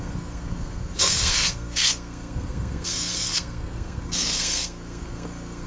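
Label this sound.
spray nozzle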